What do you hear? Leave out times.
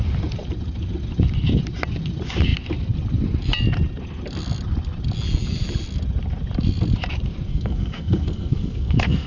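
Noise aboard a small fishing boat at sea: a steady low rumble of wind and water, with a few short hissing bursts now and then.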